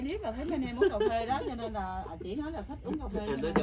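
Conversation in Vietnamese: voices talk continuously throughout.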